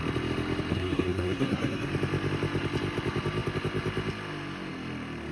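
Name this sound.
snowmobile engine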